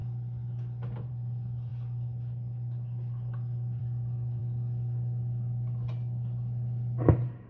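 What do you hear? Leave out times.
Rock-Ola Imperial 20 jukebox's record changer cycling between records.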